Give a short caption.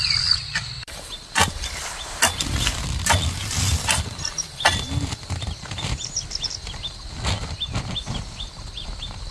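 Rural field ambience: a bird giving occasional short chirps over a steady high insect drone and a faint low hum.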